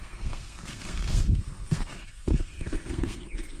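Footsteps of a person walking, a few dull steps about a second apart, picked up by a handheld camera's microphone.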